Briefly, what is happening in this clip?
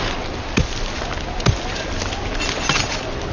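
Five sharp, brief clicks or snaps at irregular intervals.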